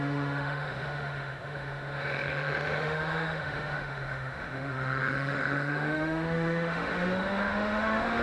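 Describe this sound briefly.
Motorcycle engine heard from the rider's helmet at riding speed, over steady wind rush.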